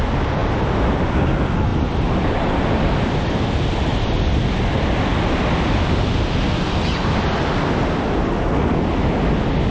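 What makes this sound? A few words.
ocean surf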